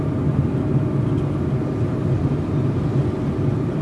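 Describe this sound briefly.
City street traffic: a steady hum of vehicle engines.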